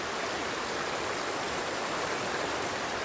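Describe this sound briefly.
Shallow mountain creek running over rocks: a steady rush of flowing water.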